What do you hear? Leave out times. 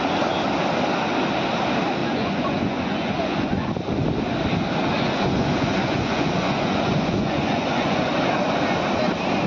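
Ocean surf breaking steadily on a sandy beach, a continuous rushing noise with no let-up.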